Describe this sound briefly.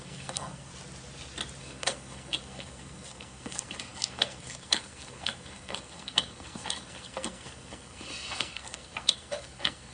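Close-up mouth sounds of a person chewing a soft glazed donut: repeated short wet smacks and clicks of lips and tongue.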